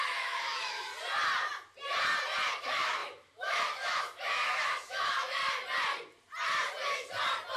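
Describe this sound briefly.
A team of boys about ten years old shouting together in loud bursts with short breaks.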